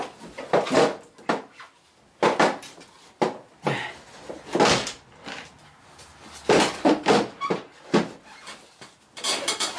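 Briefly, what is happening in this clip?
Snowmobile track and rear skid being worked out of the chassis by hand: irregular knocks, clunks and scrapes, with hard breathing from the effort.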